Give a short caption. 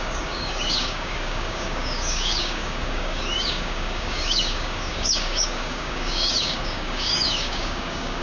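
Aviary birds chirping.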